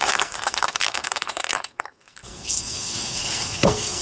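Aerosol can of motorcycle chain lube rattling in a quick series of clicks as it is shaken, then, after a short pause, spraying in a steady hiss onto the drive chain.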